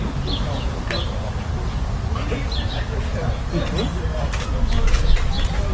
Köpenick, Freiheit15, sitting outside having a coffee, listening to a squeaking old ship moved by wind and waves.
(Sony PCM D50, DPA4060)
Berlin, Germany